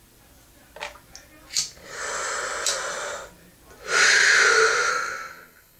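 A hand-held lighter clicked several times as it is struck, with a drawn breath in while the flame is held to the mouth. This is followed by a longer, louder breath out, as when lighting up and exhaling smoke.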